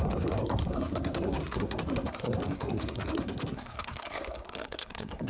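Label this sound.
wind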